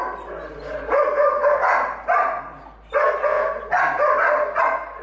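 A dog barking repeatedly in high, drawn-out barks, in three bursts of two or three barks each.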